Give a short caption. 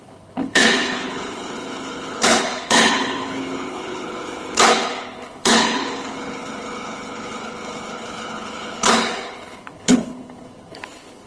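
Clicks and knocks of buttons, switches and a cable pendant being handled at a welding positioner's control panel.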